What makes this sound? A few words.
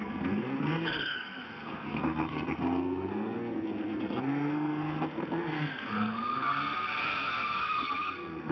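car burnout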